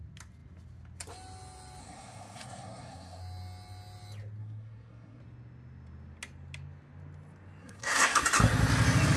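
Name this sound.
motorcycle engine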